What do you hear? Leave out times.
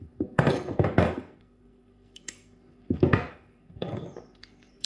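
Metal tool clicks and clinks as a socket ratchet and wrench work the tight lock nut off the spindle of an MKS XC-III bicycle pedal.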